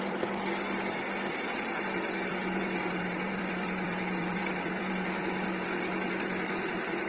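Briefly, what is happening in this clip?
Electric meat grinder running steadily, its motor humming with a low, even tone as it grinds and extrudes the kubba mixture through the grinding plate.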